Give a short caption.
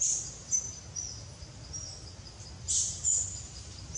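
Insects trilling steadily in the background.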